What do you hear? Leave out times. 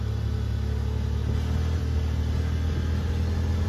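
CFMoto ZForce 950 side-by-side's V-twin engine running steadily while driving, heard from inside the cab as a loud low drone.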